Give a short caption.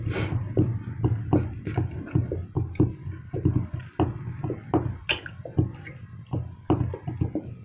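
A person chewing a large wad of five pieces of bubble gum: irregular wet clicks and smacks of the mouth.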